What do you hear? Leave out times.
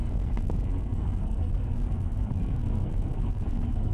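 Steady low rumble of road and engine noise inside a car driving along a highway, with no distinct events.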